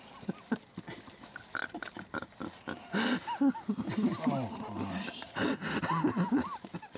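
Paper wrapper rustling and crinkling as a filled bread roll is unwrapped and handled, with short wordless murmurs that rise and fall in pitch from about halfway.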